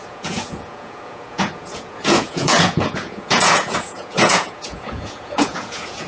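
A run of short knocks and clatters, several in quick succession, loudest around two and a half to three and a half seconds in, with lighter scattered taps around them.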